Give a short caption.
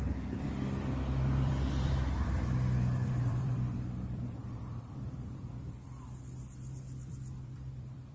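A motor vehicle passing by.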